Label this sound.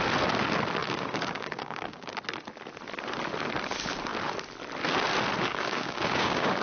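tent fabric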